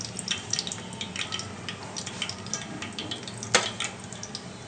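Cumin seeds sizzling in hot oil in a pot, with many small crackles and pops as they crisp, and one sharper click near the end.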